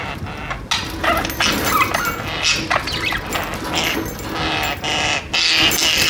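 Budgerigars chattering in short chirps and warbling calls. A louder rustling stretch with a low bump comes near the end.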